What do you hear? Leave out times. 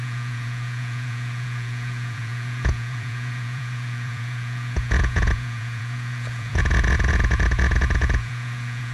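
Toshiba MK1002TSKB 1TB 7200 rpm 3.5-inch enterprise hard drive spinning with a steady spindle hum. Head-seek clicks come as it initialises.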